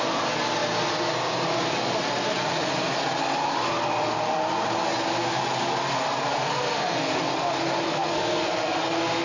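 Several 125 cc two-stroke Rotax Junior Max kart engines racing at once, heard from across the circuit. Their overlapping notes rise and fall in pitch as the karts accelerate out of corners and back off into them.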